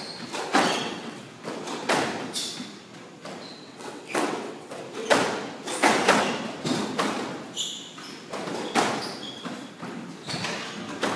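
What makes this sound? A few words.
squash ball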